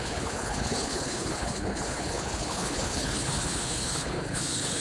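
Compressed-air paint spray gun spraying, a steady loud hiss that cuts out briefly twice, about two seconds in and again a little past four seconds.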